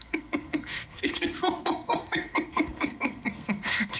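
Person laughing hard: a rapid run of 'ha' pulses, about five a second, each falling in pitch.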